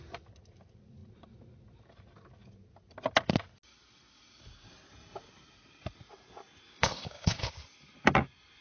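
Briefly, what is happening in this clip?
Clicks, knocks and light rattles from jumper wires and a connector being handled under a car's dashboard, over a steady low hum.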